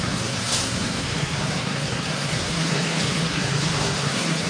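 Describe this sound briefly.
Steady low engine hum over an even hiss of outdoor background noise.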